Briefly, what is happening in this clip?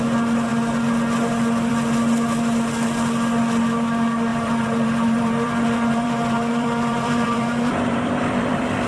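New Holland FX450 self-propelled forage harvester running under load while chopping corn silage: a loud, steady machine drone with a strong held hum and rushing noise.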